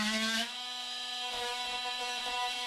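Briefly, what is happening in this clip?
A power tool cutting a notch out of a plywood wall panel, running steadily with its pitch dipping now and then under load.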